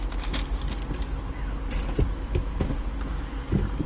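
A vehicle's engine idling with a steady low hum inside the cabin, with a paper fast-food bag rustling and crinkling in the first second or so and a few soft thumps in the second half.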